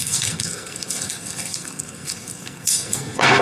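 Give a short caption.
Purple painter's tape being handled and pulled off its roll.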